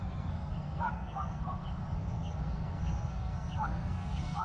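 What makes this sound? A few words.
RC plane motor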